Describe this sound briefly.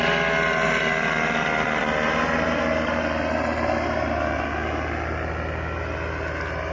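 Flexwing microlight's engine and propeller droning as it flies past overhead. The pitch slides down and the sound fades as it moves away.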